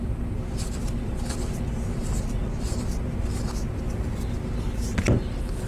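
Thin cardboard trading cards sliding against one another as they are flipped through a stack held in the hand, several soft scratchy rustles, with one sharp click about five seconds in.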